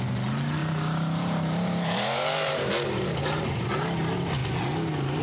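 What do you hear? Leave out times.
Rock bouncer buggy's engine revving hard under load on a steep dirt hill climb.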